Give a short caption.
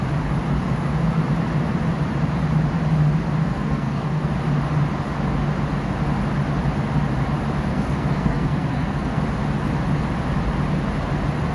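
Steady road noise heard inside a moving car's cabin in a road tunnel.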